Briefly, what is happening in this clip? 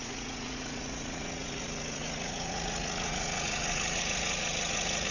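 Renault Master van's diesel engine idling steadily, heard with the bonnet open.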